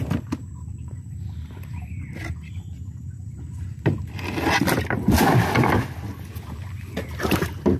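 Live tilapia flopping and splashing in the shallow bilge water of a wooden canoe, with sharp knocks against the boat's planks. The splashing is loudest around the middle.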